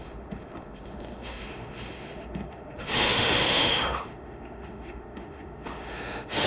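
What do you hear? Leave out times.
A person eating instant black-bean noodles and cold seaweed soup: close-up chewing.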